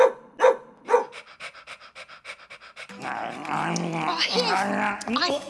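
A dog barking three times, about half a second apart, followed by quick, even panting; a louder wavering pitched sound takes over for the last two seconds.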